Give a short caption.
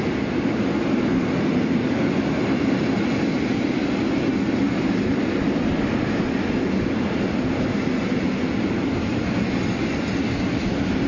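Electric freight train approaching and passing close by: an SNCF BB 26000 locomotive hauling tank and flat wagons.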